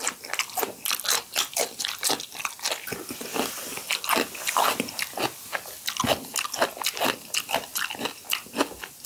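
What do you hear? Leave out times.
Close-miked eating of whole roasted chicken and raw cucumber slices: a steady run of crunchy bites and wet chewing, full of quick crackly clicks.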